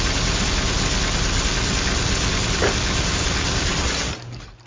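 Sustained rapid machine-gun fire, a loud unbroken rattle that stops about four seconds in and trails off.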